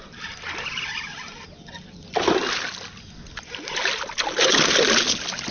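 Water splashing at the surface as a peacock bass strikes at a Borboleta topwater lure, with loud splashes about two seconds in and again near the end.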